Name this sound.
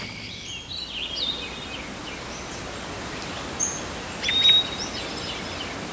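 birds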